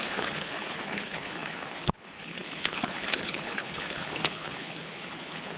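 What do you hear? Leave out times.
Steady rain falling on a lake and the shore around it, with scattered close drips.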